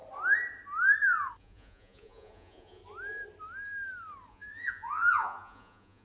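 Common hill myna whistling: three pairs of clear whistles, each rising and then falling in pitch.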